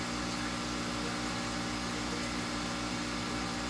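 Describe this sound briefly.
Steady low hum of a small motor running, with a faint hiss over it and no change throughout.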